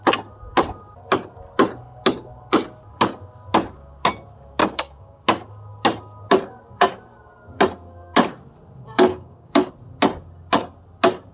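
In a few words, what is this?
tool striking wood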